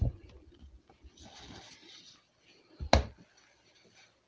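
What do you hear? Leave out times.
Handling sounds in a car's engine bay.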